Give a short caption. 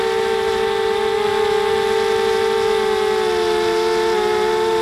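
Electric motors and propellers of an FPV multirotor, heard from its onboard camera: a loud, steady whine of two close tones that sags slightly in pitch while the throttle is held.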